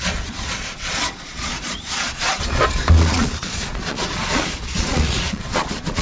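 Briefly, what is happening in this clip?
Steel-wool soap pad and towel scrubbing and wiping a rusty steel dashboard in quick, uneven back-and-forth strokes.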